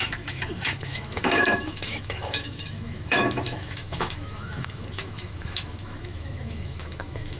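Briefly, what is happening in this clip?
Cumin and mustard seeds sizzling and crackling in hot oil in a frying pan, with scattered small pops.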